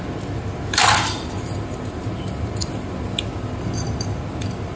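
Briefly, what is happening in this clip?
Scrap circuit boards and parts being rummaged through in a plastic tub, rattling and clattering in several short bursts.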